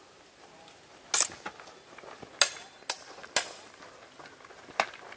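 Steel training longswords clashing in sparring: about five sharp metallic clacks, some ringing briefly.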